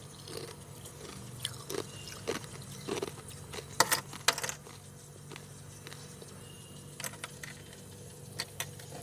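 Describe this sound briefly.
Crunchy bites and chewing of chunks of freezer frost ice: many sharp, irregular crunches, over a steady low hum.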